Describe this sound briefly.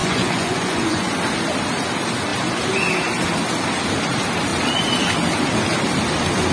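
Heavy rain pouring steadily onto a wet road, an even unbroken hiss.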